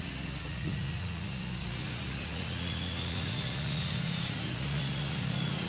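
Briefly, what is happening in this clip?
Kawasaki Brute Force 750 ATV's V-twin engine running as the quad is driven around.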